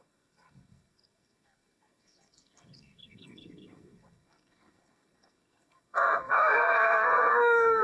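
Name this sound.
rooster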